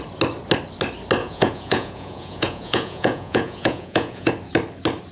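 Heavy 6 mm-thick Dobleoknives Ronin fixed-blade knife chopping into a thin green branch, machete-style: a steady run of sharp chops at about three a second, with a short pause a little over one and a half seconds in.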